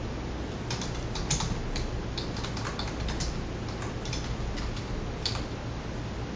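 Typing on a computer keyboard: irregular, unevenly spaced keystrokes, most of them between about a half and five and a half seconds in, over a steady low hum and hiss.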